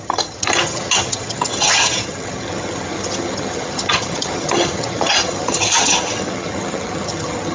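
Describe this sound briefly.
Metal spoon scraping and clinking against a metal kadai in irregular strokes as the cooked carrot and peanut fry is scooped out of the pan.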